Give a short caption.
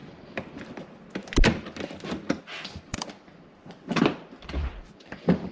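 A large hard plastic carrying case being pulled out, set down and opened: a string of knocks, clicks and scrapes.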